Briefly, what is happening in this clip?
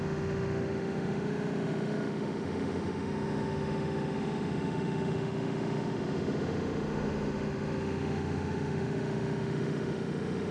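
1991 Onan 350DFCC diesel generator set running steadily, its engine holding one constant speed with no change in pitch.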